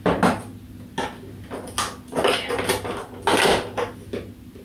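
Hands handling a drone and its parts in a plastic packaging tray: a string of short plastic clicks, knocks and rustles, the loudest about three and a half seconds in.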